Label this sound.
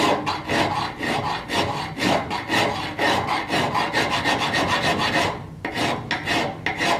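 angle grinder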